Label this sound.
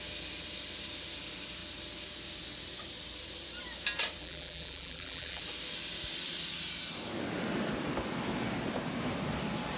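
wind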